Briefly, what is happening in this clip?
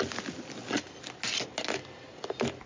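Slime being pressed, squeezed and kneaded by hand, giving rapid crackling and popping of trapped air.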